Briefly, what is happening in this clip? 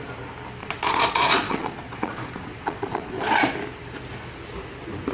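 Plain cardboard box being handled and opened by hand: scattered sharp clicks and scrapes of cardboard as the tuck flap is worked free.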